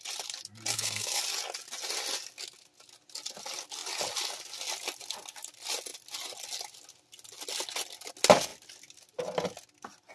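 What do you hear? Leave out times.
Printed paper wrapping crinkling and tearing as it is unwrapped by hand from a toy part, in irregular rustles.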